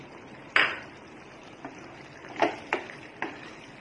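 A black spatula knocking against a steel kadai while stirring the cheese chili: about five short sharp knocks, the loudest about a second in, with quieter ones spread through the rest.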